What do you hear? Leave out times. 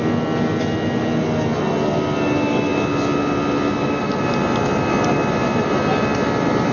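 Steady cabin noise of an Airbus A321 in flight: jet engine drone and airflow rush, with several steady tones over it that shift a little in pitch now and then.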